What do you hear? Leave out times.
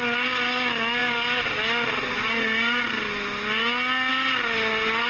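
Snowmobile engine running at speed, its pitch wavering up and down with the throttle.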